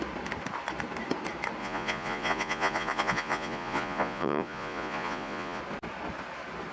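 Plastic rice paddle scraping and tapping diced vegetables off a ceramic plate into a stainless steel pot, many small clicks and taps, then one louder clatter about four seconds in.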